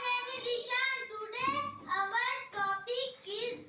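Young children singing a rhythmic chant, syllable after syllable, many of them sliding upward in pitch.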